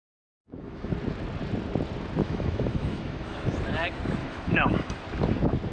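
Silence, then about a second in, wind buffeting the microphone on an open boat, with a few short falling vocal exclamations around the fourth and fifth seconds.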